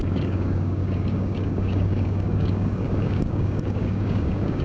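Yamaha FJR1300 motorcycle's inline-four engine running steadily at cruising speed, a constant low hum, with wind rushing over the bike-mounted microphone.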